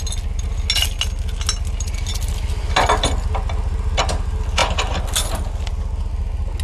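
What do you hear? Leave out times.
Steel trailer safety chains and hitch hardware clinking and jangling as they are handled, in several separate bursts, over a steady low hum.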